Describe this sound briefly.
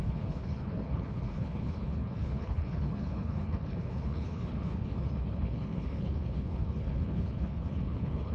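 Airliner cabin noise in flight: a steady, deep rumble of engines and rushing air, heard inside the cabin.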